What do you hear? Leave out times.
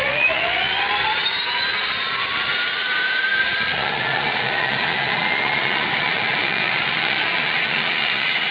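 Rear-mounted jet engine of a small business jet spooling up.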